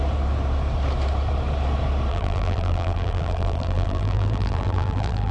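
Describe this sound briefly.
Steady engine and road noise of a moving vehicle, heard from on board: a loud low drone that holds even throughout.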